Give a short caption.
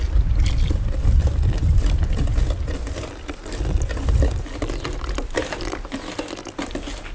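Wire whisk stirring wet cake batter in a large steel bowl, with irregular small clicks, scrapes and sloshing.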